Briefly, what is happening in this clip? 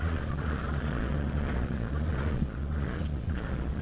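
Steady rushing wind on an action camera's microphone as a mountain bike rides fast over paved paths.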